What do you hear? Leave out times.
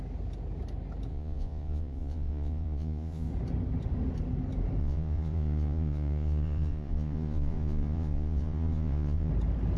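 Vehicle driving, heard from inside the cabin: a loud steady low rumble of engine, tyres and wind.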